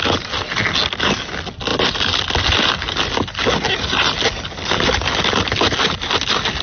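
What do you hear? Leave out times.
A kitchen knife cutting into a raw head of white cabbage, the crisp leaves crunching and crackling as the core is carved out.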